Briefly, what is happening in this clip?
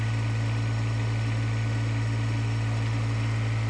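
Kubota BX1850 compact tractor's three-cylinder diesel engine idling steadily.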